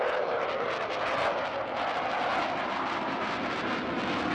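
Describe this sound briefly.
Jet roar from a Sukhoi Su-27's twin turbofan engines as it flies a display overhead.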